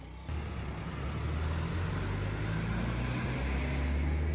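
Diesel engine of a large school bus running close by, a deep steady drone that grows slightly louder toward the end.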